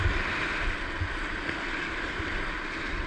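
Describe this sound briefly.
Whitewater rapids rushing and splashing around a kayak running through them, with wind buffeting the microphone.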